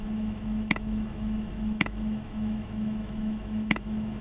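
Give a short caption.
Computer mouse clicks.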